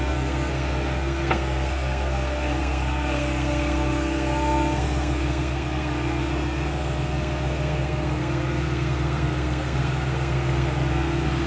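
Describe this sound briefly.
Kobelco hydraulic excavator's diesel engine running steadily while it works, with higher tones that come and go as the boom and bucket move.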